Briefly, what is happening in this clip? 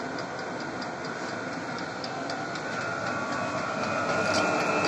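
iMars CH-S1 12 V Chinese diesel air heater running in its normal heating stage: the combustion and blower fans whir steadily, with a regular ticking that is typical of the fuel dosing pump.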